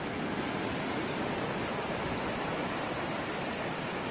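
Steady rushing of fast-flowing stream water.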